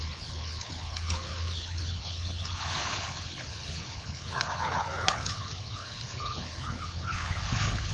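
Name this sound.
plastic bag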